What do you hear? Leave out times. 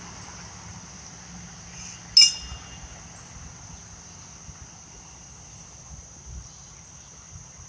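Insects trilling steadily in the background, broken by two sharp knocks.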